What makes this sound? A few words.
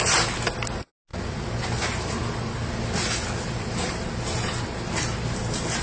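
room tone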